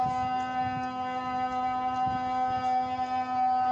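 A single steady tone with many overtones, held unchanging at one pitch and cutting off near the end.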